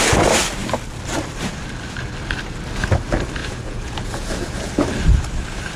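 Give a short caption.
Plastic garbage bags rustling and crinkling as they are pulled about and rummaged through, with scattered knocks and handling bumps.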